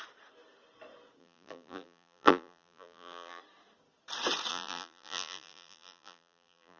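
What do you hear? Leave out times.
Plastic cable wrapping crinkling and rustling in irregular spells as modular power-supply cables are handled and pulled from a fabric cable bag.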